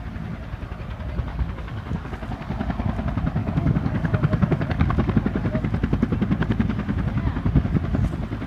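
Cobra attack helicopter's main rotor beating in a fast, even rhythm over a low engine rumble as it flies past, growing louder about two and a half seconds in.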